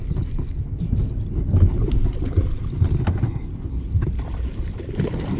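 Wind buffeting the microphone over a baitcasting reel being cranked in scattered clicks. A hooked bass splashes at the surface near the end.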